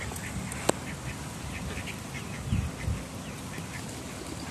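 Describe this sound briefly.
Ducks quacking.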